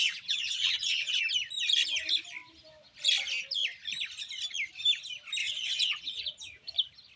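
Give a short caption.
Common mynas calling.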